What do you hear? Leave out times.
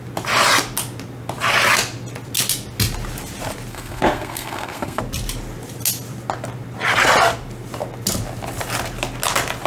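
A sealed, shrink-wrapped hobby box of trading cards being torn open by hand.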